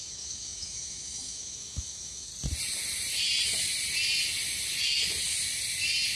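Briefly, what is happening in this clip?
Forest insects trilling steadily.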